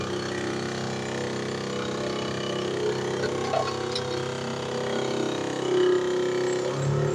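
Steady hum of a small motor, with a few light knocks.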